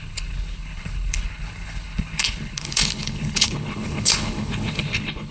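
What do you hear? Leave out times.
Stainless revolver being handled, its mechanism giving about six sharp metallic clicks.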